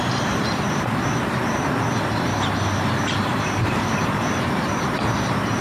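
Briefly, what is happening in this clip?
Male red-winged blackbird calls.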